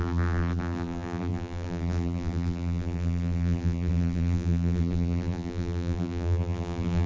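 Steady low rumble of street traffic on a busy city avenue.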